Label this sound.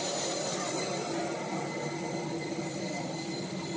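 airliner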